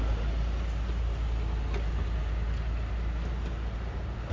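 Steady low rumble of an idling car engine, with a few faint ticks of a screwdriver working the bolts of the reversing-camera housing and a short thump near the end.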